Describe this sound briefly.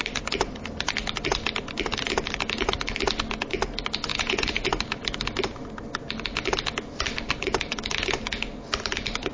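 Typing on an Ikki68 Aurora custom mechanical keyboard with Akko Matcha Green switches, an aluminium plate and Traitorkeys Kabuki keycaps: a fast, continuous run of keystroke clacks.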